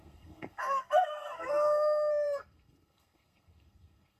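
Lavender Orpington rooster crowing once: a cock-a-doodle-doo that starts about a second in, with a few quick syllables and a long held final note.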